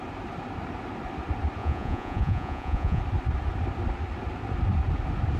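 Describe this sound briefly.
Steady mechanical hum in the room.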